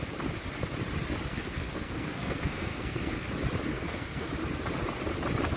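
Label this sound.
wind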